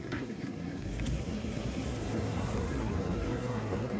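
Motor vehicle engine running steadily nearby: a low, even rumble with a faint hum.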